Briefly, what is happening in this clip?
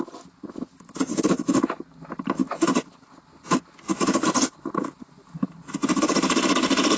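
Workbench handling sounds: wooden strips, a pencil and tools picked up and set down, giving scattered clicks and knocks.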